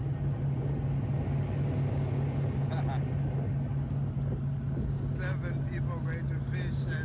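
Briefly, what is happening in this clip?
Motorboat engine running loud and steady.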